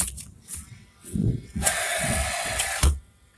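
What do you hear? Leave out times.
Battery-powered gadget that normally takes CO2 cartridges, run without a cartridge: a few sharp handling clicks.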